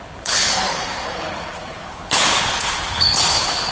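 Badminton racket strings hitting a shuttlecock three times in a rally: a serve about half a second in, a return near the middle, and a quicker hit about a second later. Each sharp smack rings out in a large hall. A thin high squeak enters near the end.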